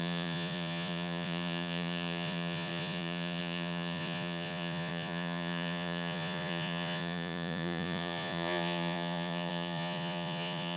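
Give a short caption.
EagleTec EA-TL1530B CNC wood lathe running external turning: a steady motor hum and whine, with the hiss of the cutter taking wood off a spinning pen-container blank.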